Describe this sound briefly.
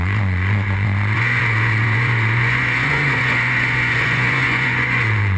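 2008 Kawasaki 450 dirt bike's single-cylinder four-stroke engine heard from a camera on the back of the bike, running hard through sand. Its pitch rises and falls with the throttle.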